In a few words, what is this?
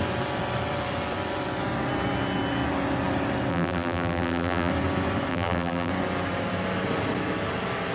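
drone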